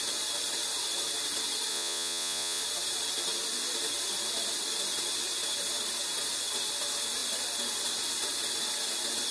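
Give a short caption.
Large vertical band saw running steadily, its blade cutting lengthwise through an old log, a continuous high-pitched hiss.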